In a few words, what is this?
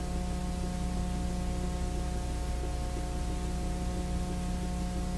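hum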